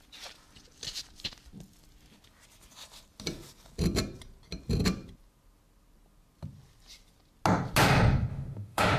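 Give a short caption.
Steel scriber and marking gauge scratching a centre line into a sandblasted metal plate.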